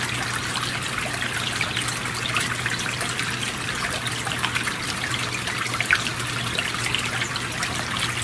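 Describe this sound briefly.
Steady rain falling, a dense hiss full of small drop ticks, over a steady low hum.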